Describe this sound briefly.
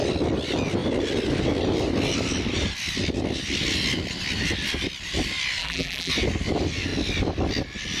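Wind rumbling on the microphone, with a chorus of gulls calling.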